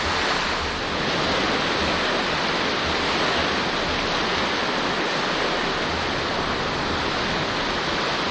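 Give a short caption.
Steady wash of small surf breaking along a sandy beach, mixed with wind, an even hiss with no distinct events.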